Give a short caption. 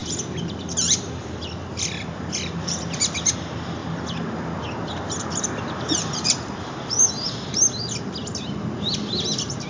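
Male bull-headed shrike calling.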